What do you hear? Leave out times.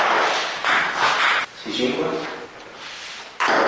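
Table tennis rallies.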